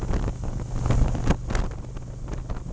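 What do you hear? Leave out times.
Heavy wind buffeting on the microphone of a moving motorcycle, over the steady low drone of its engine at cruising speed.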